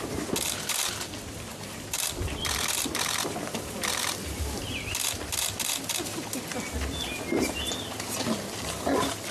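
Rapid bursts of camera shutter clicks from press photographers, coming in quick runs through the first half. Near the end come two short low calls from elephant calves.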